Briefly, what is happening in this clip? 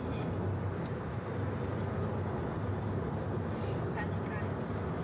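Steady low road and engine rumble inside a moving car's cabin, with short bits of voices now and then.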